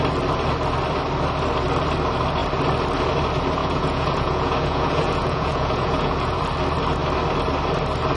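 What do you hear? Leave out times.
Drill press running steadily with a 5/16-inch four-flute end mill in the chuck, milling a slot in metal as the work is fed across on a cross-slide vise, taking a shallow cut of about eight thousandths of an inch.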